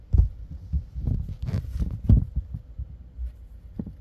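Scattered rustles and soft knocks in a hamster's paper bedding, with one sharp click a little over two seconds in.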